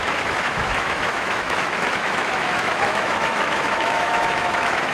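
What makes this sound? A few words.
audience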